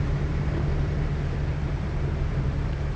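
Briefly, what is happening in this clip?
Steady low drone of a passing ship's engine carried across the water.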